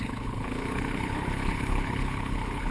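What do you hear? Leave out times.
ATV engine running steadily while riding along a gravel road, heard from on board.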